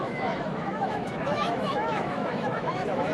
ambience mid crowd ext sant celoni
ambience, celoni, crowd, ext, mid, people, sant